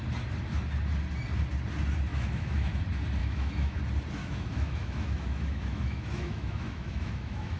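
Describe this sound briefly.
Rock-loaded freight cars of a CSX train rolling past: a steady heavy rumble of steel wheels on rail.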